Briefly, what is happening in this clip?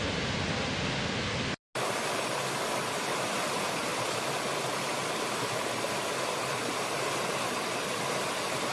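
Waterfall: a steady rush of falling water.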